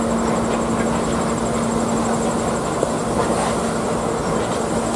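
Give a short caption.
Insects chirping in a fast, steady, high-pitched pulse over a steady low hum.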